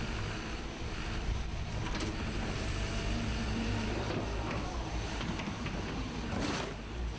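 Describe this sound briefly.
Hyundai HX180 excavator's diesel engine and hydraulics running steadily, rising in pitch as the grab and arm work under load. Scattered metal clanks and knocks come from car scrap being gripped and moved.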